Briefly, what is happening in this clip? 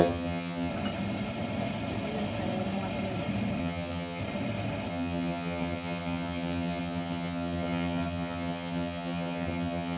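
A large stainless-steel pot of water with a whole chicken in it at a rolling boil, giving a steady bubbling rumble.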